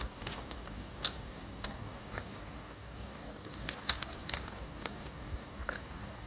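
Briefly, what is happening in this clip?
Crispy seaweed snack sheets crackling as they are torn and bitten, with crunchy chewing.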